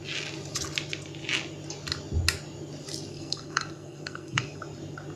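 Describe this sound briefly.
Light scattered clicks and rustles of hands handling a small plastic mini vacuum cleaner and its nozzle.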